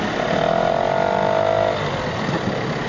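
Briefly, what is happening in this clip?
Small motors of bumper boats running close by, their pitch wavering and rising and falling several times as the throttle changes.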